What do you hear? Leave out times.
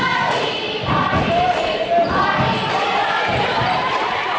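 A basketball bouncing on a gym's hardwood floor during a girls' high-school game, heard against steady voices from the crowd and cheerleaders.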